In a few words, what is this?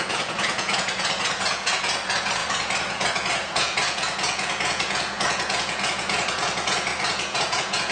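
motorcycle engine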